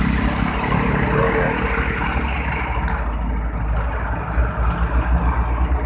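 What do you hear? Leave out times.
Heavy road traffic, with container trucks (tractor-trailers) passing close by in a loud, continuous deep rumble of engines and tyres.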